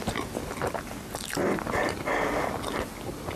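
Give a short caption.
Close-miked eating sounds: chewing, with irregular wet mouth clicks and smacks.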